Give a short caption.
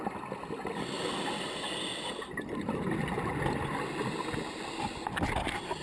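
Scuba diver's regulator breathing underwater: a hiss with each breath drawn through the demand valve.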